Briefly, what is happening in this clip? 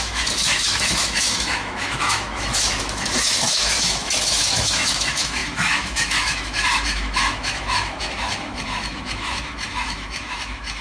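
Pugs panting and snuffling in excitement as the male courts and tries to mount the female, in hissy stretches broken by short pauses.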